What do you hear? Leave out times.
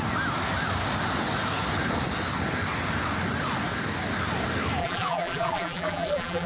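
Jet engine of a crashed fighter jet running with a loud, steady roar and a high whine.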